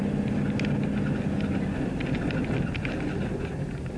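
Inside a car's cabin while driving slowly on a gravel road: a steady low engine hum and tyre rumble, with faint scattered ticks. The engine note eases off about halfway through.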